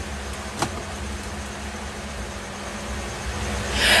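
Steady low hum and hiss of background noise, with one short click just under a second in.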